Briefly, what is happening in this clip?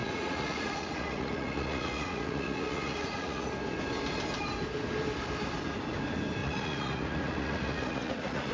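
Norfolk Southern GE C40-9 diesel locomotive passing close by with its horn blowing.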